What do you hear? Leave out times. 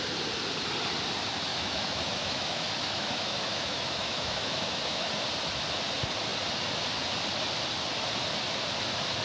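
Waterfall pouring over rock ledges into a shallow pool: a steady, loud rush of falling and churning water.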